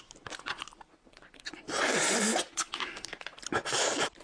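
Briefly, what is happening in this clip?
Close-miked mukbang eating sounds.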